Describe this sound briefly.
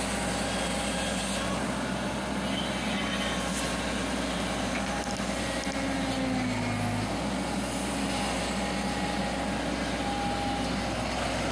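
Caterpillar tracked excavator's diesel engine running steadily under working load, with a whine from the hydraulics whose pitch steps up and down as the boom and bucket dig, lift and dump soil.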